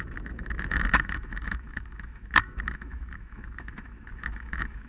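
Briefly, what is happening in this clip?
Wind buffeting a ride-mounted camera's microphone, with rattling clicks and knocks from rolling over a rough stony track.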